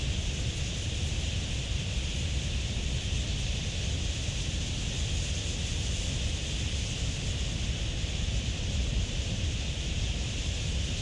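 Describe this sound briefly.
A huge flock of wild budgerigars in flight: a steady low rush of thousands of wingbeats, with the flock's massed high-pitched chatter over it as an even hiss.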